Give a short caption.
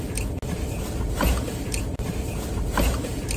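A person chewing food.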